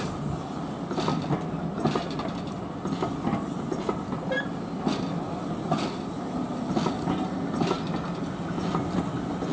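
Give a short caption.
LMS passenger coaches rolling past on the rails: a steady rumble, with the wheels clicking sharply over the rail joints again and again.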